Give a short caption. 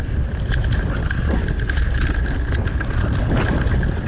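Bike riding over a dirt forest trail: wind buffeting the camera microphone over the rumble of the tyres on the ground, with a high whine that comes and goes and scattered knocks and rattles as the bike goes over bumps.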